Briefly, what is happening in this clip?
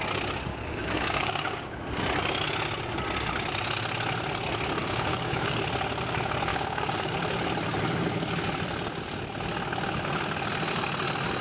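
Preserved British Rail mainline diesel locomotive working hard under power as it hauls the train away, heard from an open carriage window.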